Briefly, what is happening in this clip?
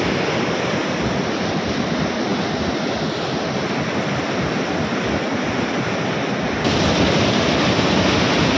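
Water rushing and churning hard through a narrow concrete channel, a steady, dense noise.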